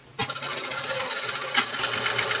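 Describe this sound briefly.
Juki industrial sewing machine stitching a seam in short starts and stops.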